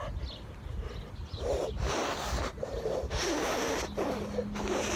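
Handling noise from a phone's microphone: three rustling, scraping bursts of the phone rubbing against a hoodie as it is carried, starting about two seconds in.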